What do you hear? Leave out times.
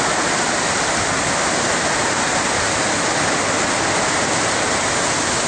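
Heavy rain pouring steadily in a thunderstorm.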